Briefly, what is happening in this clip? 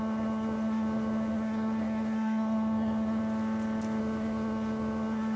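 Thickness planer running with a steady motor hum, planing a thin wooden board to thickness.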